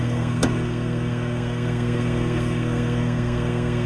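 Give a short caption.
1000-watt microwave oven running: a steady electrical hum.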